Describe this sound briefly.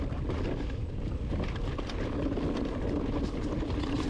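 Electric mountain bike riding over a rough dirt and gravel track: wind rushing over the microphone, with tyres crunching on loose stones and the bike knocking and rattling over bumps throughout.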